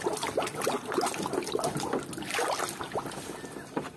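Muddy water sloshing and splashing in a plastic basin as a hand scrubs a plastic toy cow, in quick irregular small splashes.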